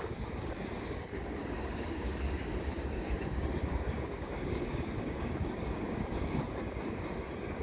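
Freight cars of a mixed freight train (boxcars, tank cars, covered hopper and flatcars) rolling past on the rails: a steady noise of steel wheels on track.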